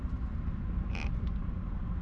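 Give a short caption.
Steady low outdoor rumble with a constant hum, typical of distant traffic, carrying through a residential yard.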